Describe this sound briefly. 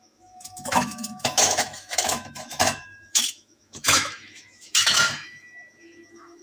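Washed stainless-steel bowls, plates, cups and pots clinking and clattering as they are set down and stacked away, some pieces ringing briefly after a knock.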